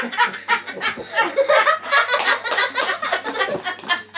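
People laughing in short, repeated chuckles, with a few brief clicks among the laughs.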